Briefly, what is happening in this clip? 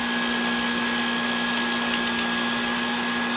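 Nishika Mr. Cool 007 rechargeable mini fan running steadily, its small motor and plastic blades giving a steady whirring hum.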